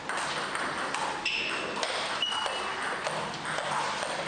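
Table tennis rally: the celluloid ball clicking sharply off the rubber paddles and the table top in quick exchanges, over the murmur of a busy hall.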